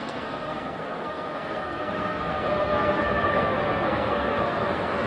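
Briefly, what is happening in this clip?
Jet engines of a TAP airliner during its landing rollout.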